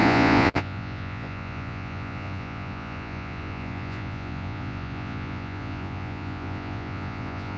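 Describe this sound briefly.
Diesel engine of a Dongfeng Trường Giang truck loaded with logs, working hard, loud and close.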